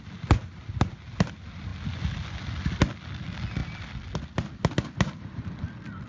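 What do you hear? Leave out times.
Aerial firework shells bursting overhead in a display: dozens of sharp bangs in quick, irregular succession, sometimes several close together.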